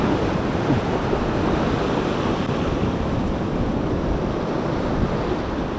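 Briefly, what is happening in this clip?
Surf breaking and washing over shoreline rocks: a steady rush of foaming seawater, with wind buffeting the microphone in a low rumble.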